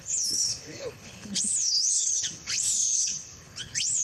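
A series of shrill, very high-pitched animal calls, about one a second, each sliding up, wavering and dropping away.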